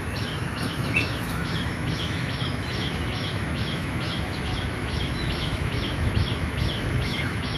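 A bird chirping over and over: short, high, falling chirps at about three a second, evenly spaced. Beneath them is a low, steady background hum.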